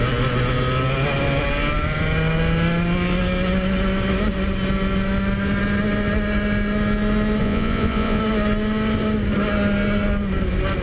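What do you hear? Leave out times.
Club100 115cc TKM two-stroke kart engine running at racing revs, heard onboard.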